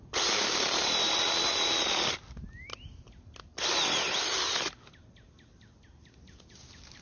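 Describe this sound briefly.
JPOWTECH 4-inch cordless mini chainsaw (21-volt battery) running while cutting brush.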